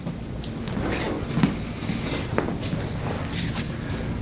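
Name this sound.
footsteps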